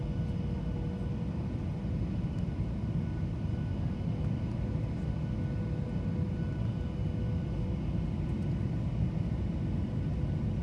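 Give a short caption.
Jet airliner's turbofan engines heard from inside the passenger cabin: a steady low rumble with a faint steady whine above it as the plane rolls along the taxiway.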